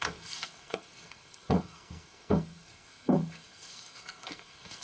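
Thorens TD-125 turntable being turned over by hand: four sharp knocks and thumps of the wooden plinth against the work surface, the last one, a little past halfway, the loudest, with light rustling of handling in between.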